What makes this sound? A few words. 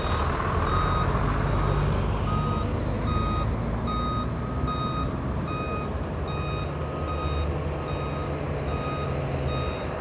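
reversing alarm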